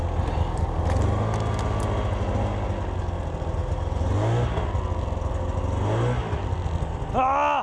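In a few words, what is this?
snowmobile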